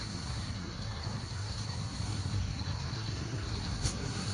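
Steady low background rumble with faint, rapid insect chirping.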